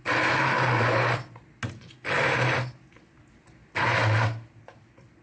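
Hand-held immersion blender grinding thick cooked wheat and mutton in a pot, run in short pulses of about a second, starting and stopping five times.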